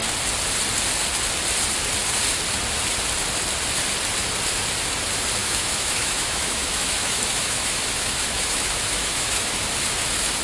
Parque de la Ciudadela, Passeig de Picasso, Barcelona, Barcelona, España - Parc de la Ciutadella Fountain Cascade
Water recording made during World Listening Day.
Barcelona, Barcelona, Spain, 18 July 2015